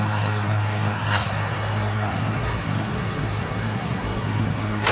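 Outdoor background noise: a steady low hum under an even hiss, with a soft swell about a second in and another near the end.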